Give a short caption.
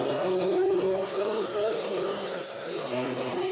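Car engine revving hard under acceleration.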